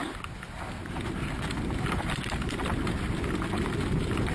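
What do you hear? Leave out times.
Mountain bike ride down a dirt trail heard from the rider's camera: wind buffeting the microphone over the rumble of tyres on dirt and dry leaves.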